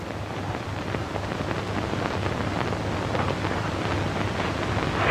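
Steady hiss with faint crackle from an old film soundtrack, growing slightly louder, with a short brighter sound near the end.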